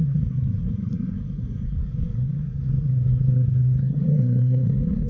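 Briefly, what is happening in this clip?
A loud low rumble with steady low droning tones.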